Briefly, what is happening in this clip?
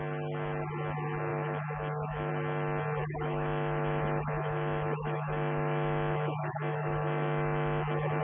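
Steady electrical hum or buzz with many even overtones, faint and unchanging, with no speech heard over it.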